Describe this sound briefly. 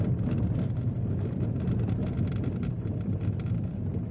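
Car driving on an unpaved dirt road, heard from inside the cabin: a steady low rumble of engine and tyres, with scattered small knocks and rattles from the rough surface.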